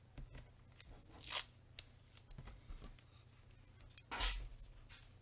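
Adhesive tape torn off a roll: two short rips about three seconds apart, among small rustles and taps of paper and tape being handled.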